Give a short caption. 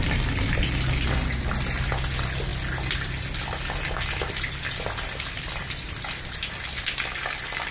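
Rain falling steadily, with a stream of runoff gushing from a roof gutter spout.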